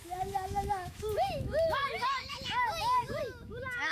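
Several boys' voices shouting and chattering together, with many voices overlapping from about a second in.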